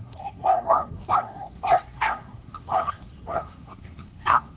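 Patterdale terrier puppy giving a rapid series of short, high yips and whines, about two or three a second.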